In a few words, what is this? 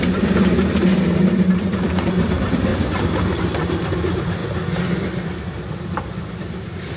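steam train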